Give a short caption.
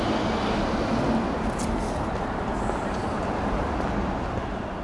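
Steady low rumble of road traffic noise, with a faint engine hum running through it.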